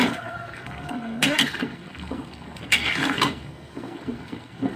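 Metal spatula scraping and clanking against a metal wok as a luffa stir-fry is stirred: three sharp scrapes about a second and a half apart, the first followed by a faint ring.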